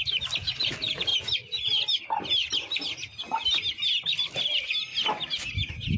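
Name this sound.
chicks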